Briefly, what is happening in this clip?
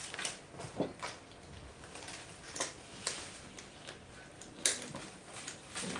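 Burmese kittens at play: scattered clicks, scratches and rustles of paws and claws on a tiled floor and on a backpack and its strap.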